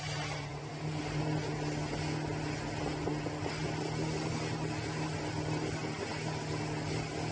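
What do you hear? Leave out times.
A Kawasaki Ultra jet ski's engine runs steadily at speed, with the rush of water and wind over choppy water.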